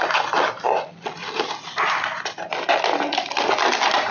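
A small cardboard box and a plastic anti-static bag being handled as the box is opened: rustling and crinkling with many small clicks and taps.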